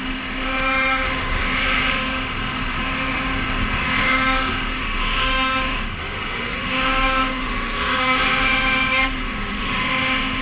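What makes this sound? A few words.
snowmobile engine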